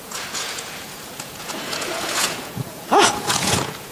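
Paper wrapping being torn and pulled off a package, in two stretches of rustling, followed about three seconds in by an exclaimed "Oh".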